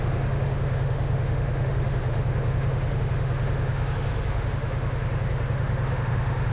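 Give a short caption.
BMW maxi-scooter's engine idling steadily at a standstill, a low even hum that does not change.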